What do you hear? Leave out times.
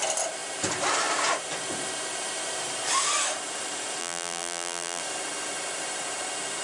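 CNC multi-axis turn-mill machining center running with a steady hum of many fixed tones. Three louder noisy stretches come through it.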